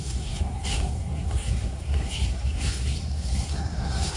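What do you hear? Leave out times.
Outdoor ambience while walking: footsteps on grass and pavement with occasional sharp clicks, over a low steady rumble on the phone microphone. Faint bird chirps come and go.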